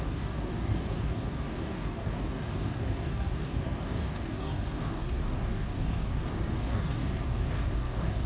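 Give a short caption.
Car driving on city streets, heard from inside its cabin.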